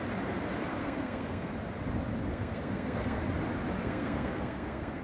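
Choppy sea waves washing steadily, with wind rumbling on the microphone; the wash eases off a little near the end.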